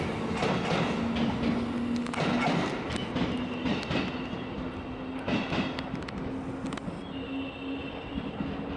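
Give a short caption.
JR West 213 series electric train pulling away and accelerating.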